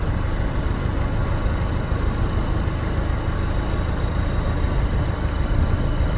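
Narrowboat's diesel engine running steadily, a continuous low rumble.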